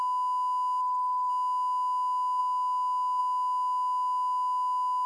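Steady test tone (line-up tone) that goes with broadcast colour bars: one unwavering pure beep at a single pitch, cutting off suddenly at the end.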